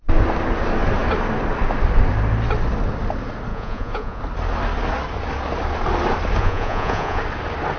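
Wind buffeting the microphone and low road rumble from an electric scooter ridden slowly along a street, easing off over the second half as the scooter slows to a near stop.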